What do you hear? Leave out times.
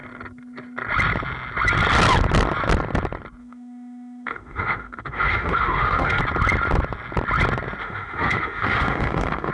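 Arrma Talion RC truggy driving hard over rough dirt, heard from a camera mounted on the car: loud stretches of tyre, dirt and wind rush with a faint steady whine from its brushless motor, broken by short pauses.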